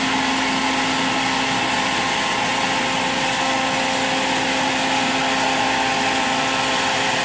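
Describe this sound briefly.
CNC router spindle running and its bit cutting an aluminium composite sign panel as the gantry travels, a steady mechanical whine over a hiss.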